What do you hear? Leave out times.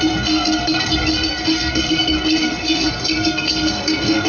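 Many large cowbells ringing together in a dense, continuous clanging, kept up without pause.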